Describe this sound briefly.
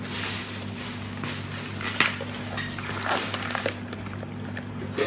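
Live Dungeness crabs being handled in a plastic basin: their hard shells and legs scrape and clack against each other and the basin, with several sharp clicks, over a steady low hum.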